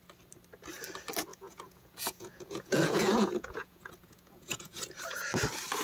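Cardboard figure box being handled and turned while a craft knife works at its seams: sparse clicks and scratchy scraping, with a dull thump near the end.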